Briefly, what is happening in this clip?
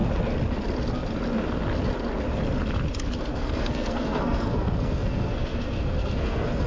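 Mountain bike descending a dirt trail at speed: steady wind rush on the microphone over the rolling of tyres on dirt, with a constant patter of small knocks and rattles from the bike over bumps.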